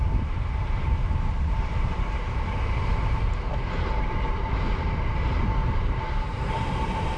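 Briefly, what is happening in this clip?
Wind buffeting the microphone of a bike-mounted camera on a moving road bike.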